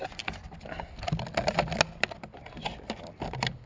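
Handling noise close to the microphone: quick irregular clicks, taps and rattling throughout, with a short laugh at the start.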